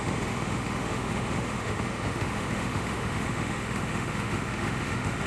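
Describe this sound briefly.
An engine running steadily at an even pitch, with a low hum.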